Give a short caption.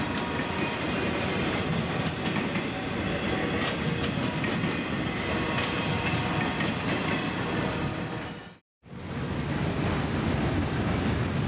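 Freight cars rolling past at close range.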